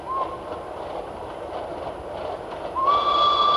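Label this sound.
steam locomotive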